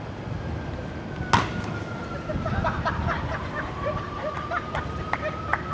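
Inflatable bubble suits colliding: one sharp, loud impact about one and a half seconds in as the running volunteer's suit slams into the line, then a run of lighter knocks as the suited volunteers bump into each other.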